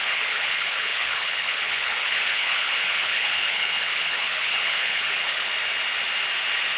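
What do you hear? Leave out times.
Twin rear-engined business jet taxiing, its turbofans giving a steady hiss with a high whine held on one note.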